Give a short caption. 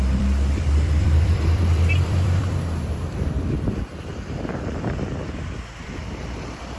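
Riding at the open window of a moving city bus: steady road and wind noise.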